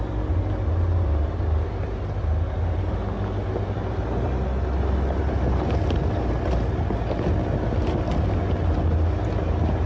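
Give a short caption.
Jeep crawling along a rocky dirt trail.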